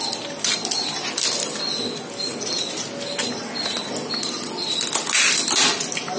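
Crisp fried papdi being broken by hand and dropped into bowls of dal: scattered light crackles and snaps, loudest about three-quarters of the way through.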